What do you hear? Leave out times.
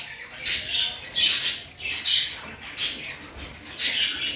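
A flock of caged budgerigars chattering, with many short, high chirps and warbles overlapping without a break.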